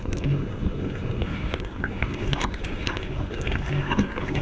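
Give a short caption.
Seawater trickling and splashing over a steady low hum.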